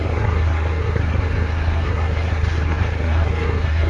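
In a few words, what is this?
background hum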